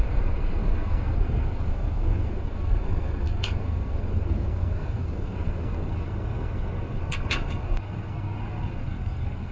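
Motorcycle riding noise: the engine's steady low rumble mixed with wind on the helmet microphone, easing off slightly over the seconds.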